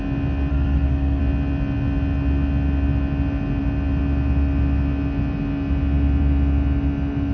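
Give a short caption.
Airbus A321's CFM56-5B turbofan engines heard inside the cabin from a seat over the wing, running steadily at climb power after takeoff. They make a buzzing drone of many steady tones.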